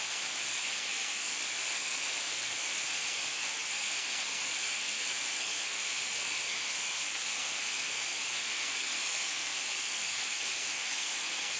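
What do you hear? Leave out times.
Steady heavy rain falling, a dense even hiss that does not change in strength.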